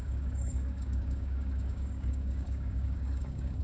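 Safari game-drive vehicle's engine idling: a steady low rumble.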